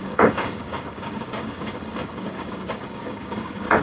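Kitchen knife chopping carrot on a wooden cutting board: light, quick taps about three a second, with two louder knocks, one near the start and one near the end.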